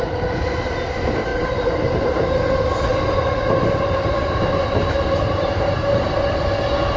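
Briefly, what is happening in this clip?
A JR Chuo Line E233-series electric commuter train running and gathering speed. Its traction motor whine rises slowly and steadily in pitch over the constant rumble of the wheels on the rails.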